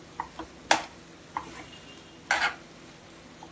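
A metal spoon stirring cooked upma in a non-stick pan: scattered clicks and scrapes of the spoon against the pan, with louder ones about a second in and about two and a half seconds in.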